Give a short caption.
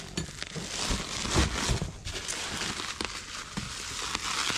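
Cardboard box and bubble wrap being handled by hand: irregular crinkling, rustling and crackling of plastic wrap and cardboard, with scattered knocks.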